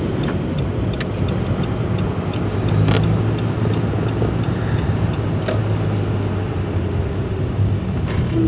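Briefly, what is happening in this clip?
Steady low hum of a car's engine and tyres on the road, heard from inside the cabin while driving in traffic.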